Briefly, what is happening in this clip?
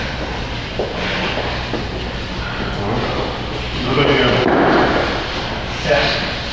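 Indistinct voices in a large, echoing gym hall.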